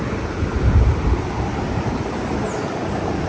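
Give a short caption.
Steady outdoor rushing noise.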